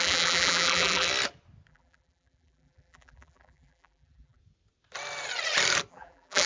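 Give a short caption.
Power drill driving long screws into framing lumber.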